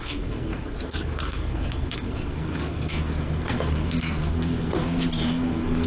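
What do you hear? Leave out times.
Small metal spoons clinking and scraping against ceramic plates as two people eat, with chewing, in scattered short clicks.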